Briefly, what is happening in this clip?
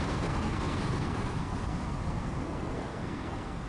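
Ocean surf.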